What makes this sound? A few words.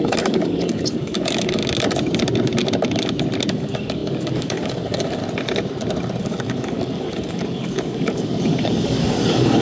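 brake line fittings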